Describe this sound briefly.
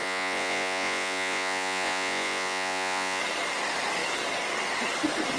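Handheld hair dryer blowing steadily with a high whine, drying a white base coat of paint on a wooden door hanger.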